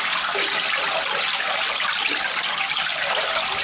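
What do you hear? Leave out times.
Water trickling steadily as a pool drains through a freshly unclogged culvert.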